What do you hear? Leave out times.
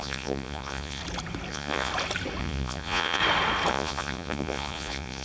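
Water lapping and splashing against a kayak's hull out on the sea.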